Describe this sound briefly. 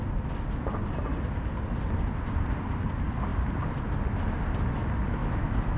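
City street traffic noise.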